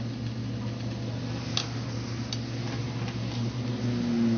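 A few faint clicks from a small Phillips screwdriver working screws into a smartphone's plastic back frame, over a steady low hum.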